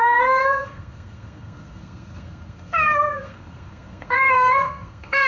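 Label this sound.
cat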